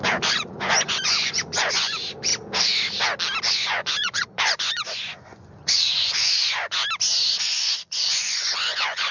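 A flock of apostlebirds calling close by: harsh, scratchy calls one after another, overlapping, with a brief lull about halfway through.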